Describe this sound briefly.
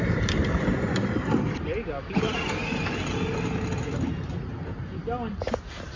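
Battery-powered Power Wheels Corvette ride-on toy driving over an asphalt driveway: a steady rumble of its hard plastic wheels rolling.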